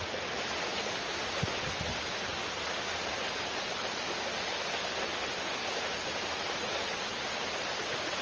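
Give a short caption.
Water from a stepped cascade fountain spilling down its tiers and splashing into the pool below: a steady rushing.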